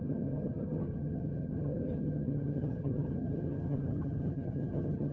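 Hokuriku Railroad 03 series electric train running, heard from inside the car: a steady rumble of wheels on rail. A thin steady whine from the Mitsubishi IGBT-VVVF traction equipment sits above the rumble.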